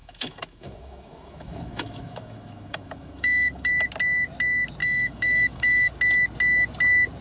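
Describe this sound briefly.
Mercedes S600 seatbelt reminder chime heard inside the cabin.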